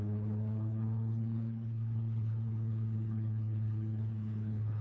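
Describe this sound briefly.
VAZ-2114 car engine and exhaust pulling away through the gears.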